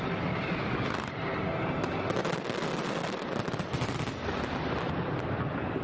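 Fireworks display: a dense barrage of bangs and crackling from bursting shells and comets, with heavier clusters of sharp reports at the start, about two seconds in and about three and a half seconds in.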